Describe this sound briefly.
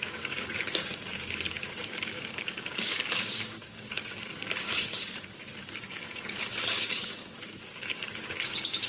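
Pot of sweet potato chunks in water at a steady bubbling boil.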